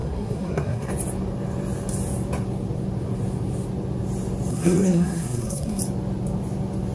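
Steady low hum of a home heater running, with a few faint light clicks and scrapes as a metal bottle-opener tool is handled over a scratch-off lottery ticket.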